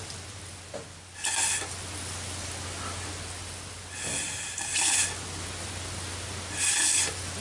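Short puffs of blown air, four in all and a second or two apart, pushing wet acrylic paint across a canvas.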